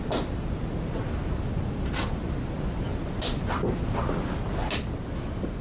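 About five light, sharp clicks and knocks, spread a second or so apart, as a vacuum cleaner's long power cable and plug are handled and gathered up for rewinding.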